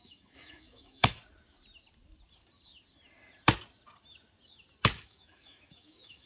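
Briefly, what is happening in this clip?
Hand axe chopping through a goat head on a wooden block.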